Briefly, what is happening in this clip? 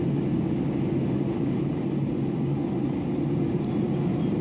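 Steady cabin noise of an airliner climbing after takeoff: a loud, even rumble of engines and airflow with a low hum underneath.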